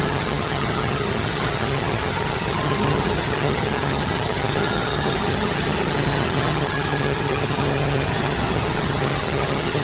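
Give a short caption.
Dense city road traffic: a steady low rumble of engines and tyres from vehicles passing close by.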